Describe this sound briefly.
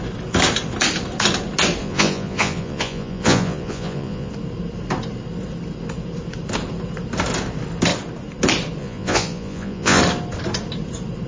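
Clay being spiral-wedged by hand on a wedging board: irregular knocks and dull thuds as the lump is rocked forward and pressed down, coming in runs with quiet gaps. This is clay being readied for throwing on the wheel. A faint steady hum runs underneath.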